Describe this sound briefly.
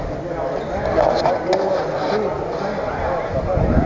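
Indistinct voices of people talking nearby, over a low, uneven rumble.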